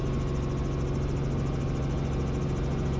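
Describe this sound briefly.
Helicopter engine and rotor noise heard inside the cabin in flight: a loud, steady drone with a strong low hum.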